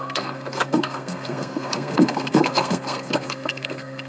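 Plastic aquarium bulkhead nut being turned slowly by hand on its threads: irregular light scrapes and clicks over a steady low hum.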